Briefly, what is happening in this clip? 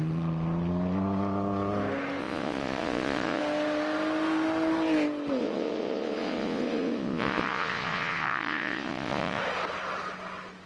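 Rally car engines driven hard past the roadside in separate passes. They rev up and down through gear changes, and one holds a climbing note before dropping in pitch as it goes by. Tyre noise runs under the engines.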